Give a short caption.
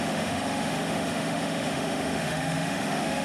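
Pre-war racing car's four-cylinder engine idling unevenly.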